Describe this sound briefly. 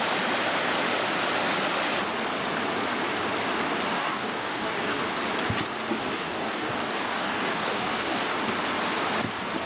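A shallow rocky stream rushing and cascading over rocks: a steady, loud rush of water that steps up and down in level a few times.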